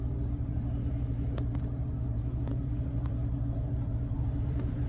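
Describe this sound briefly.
A steady low mechanical hum, like a motor running.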